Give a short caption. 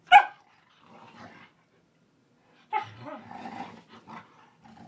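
Dogs at rough play.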